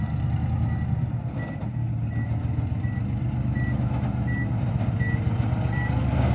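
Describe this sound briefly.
Nissan Diesel V8 dump truck's engine working under load in soft mud.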